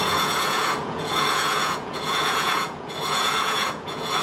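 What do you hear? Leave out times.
Wood lathe turning a wooden cylinder while a long-handled turning tool scrapes and cuts the spinning blank.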